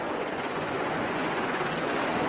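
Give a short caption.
Steady rushing noise of carrier flight-deck operations: a helicopter hovering with a sling load, with wind and deck machinery.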